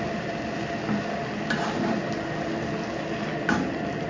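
Steady sizzling hiss from a frying pan of chicken, broccoli and mushrooms heating in cream, with a few light knocks as a spatula begins stirring near the end.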